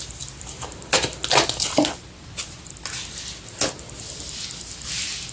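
Tarot cards being drawn from the deck and laid down on the table: a few faint card flicks and taps between one and two seconds in, and one more about four seconds in.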